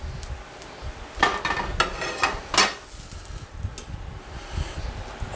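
Metal kitchen tongs and utensils clinking and knocking as a seared chicken breast is set down on a wooden cutting board: a short clatter about one and a half seconds in and a sharp click about a second later, over a low steady hum.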